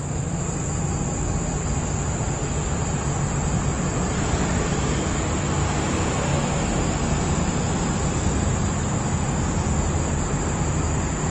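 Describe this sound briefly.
Insects trilling in one steady, unbroken high note, over a low, steady rumble.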